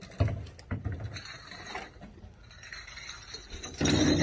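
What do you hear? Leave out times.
Recyclables being handled and shifted: irregular scraping and clattering.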